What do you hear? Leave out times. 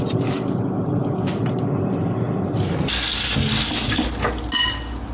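Kitchen food-prep handling noise.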